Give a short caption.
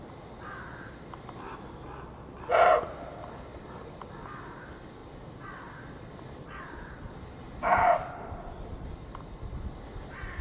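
Roe deer barking.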